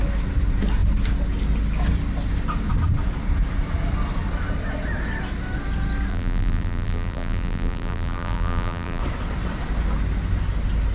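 Chickens clucking now and then, faint, over a steady low rumble.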